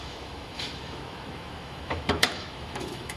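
Car hood being opened: the secondary latch released and the hood lifted and propped, heard as a few light clicks and then a cluster of sharp metallic clacks about two seconds in, over steady background noise.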